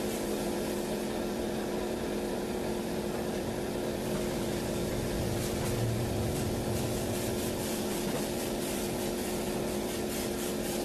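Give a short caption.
Air compressor running steadily under the hiss of a spray gun spraying textured orange-peel paint.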